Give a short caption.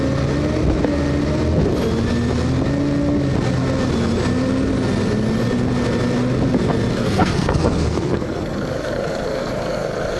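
Racing powerboat engines running at speed, their pitch wavering up and down as the revs change.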